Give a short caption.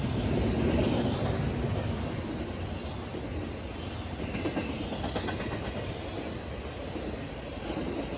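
BNSF intermodal Z train of truck trailers on flatcars rolling past, its wheels running over the rails in a steady low rumble.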